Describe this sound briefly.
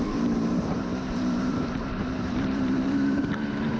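Yamaha YZ250 two-stroke dirt bike engine running under way, its pitch rising and falling as the throttle opens and closes, with steady rushing noise, heard from a camera on the moving bike.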